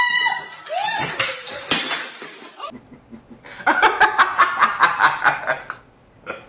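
A high voice cries out in rising-and-falling wails, with a sharp knock about one and a half seconds in. After a break, a man laughs hard in quick bursts, about five a second, trailing off into a few softer chuckles near the end.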